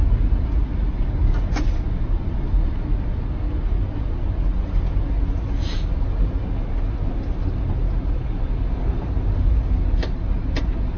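Steady low rumble of an Airbus A380 flight deck while taxiing, with a few sharp clicks and a brief hiss about five and a half seconds in.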